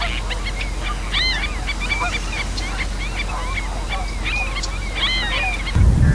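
A dense chorus of many birds calling over one another, with repeated arching, honk-like calls. About five and a half seconds in, the chorus cuts off and gives way to a low rumble with a few faint chirps.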